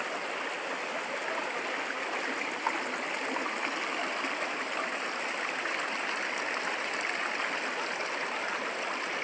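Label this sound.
stream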